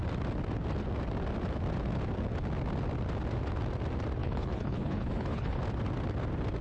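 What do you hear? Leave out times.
Engine and propeller of a 1929-design open-cockpit biplane running steadily with a low rumble, mixed with wind noise on the microphone as the plane moves across a grass field.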